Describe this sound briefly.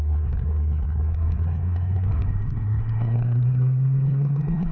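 Sport bike engine heard from on the bike.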